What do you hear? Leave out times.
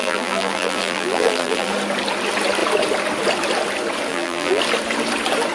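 Steady sound of flowing stream water, an even rush with no pauses, with faint held low tones underneath.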